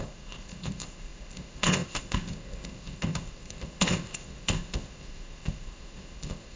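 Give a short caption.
Knitting machine transfer tool clicking against the metal needles of the needle bed as stitches are lifted and moved to neighbouring needles, to open eyelets in a lace mesh. Sharp, irregular clicks, often two or three in quick succession.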